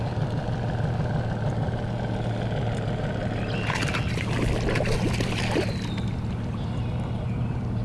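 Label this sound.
fish splashing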